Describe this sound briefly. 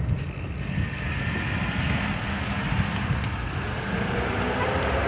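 Cars moving slowly at close range.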